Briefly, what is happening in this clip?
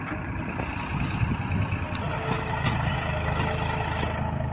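Farmtrac 60 tractor's diesel engine running steadily as it pulls a land leveler through the soil.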